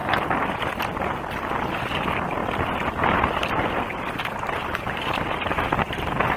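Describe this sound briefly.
Choppy, wind-driven water slapping and splashing against a kayak's bow, with wind buffeting the microphone.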